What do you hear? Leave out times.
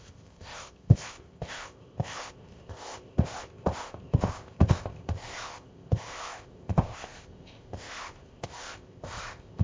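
Paintbrush wet with watered-down indigo dye being stroked back and forth across cotton fabric.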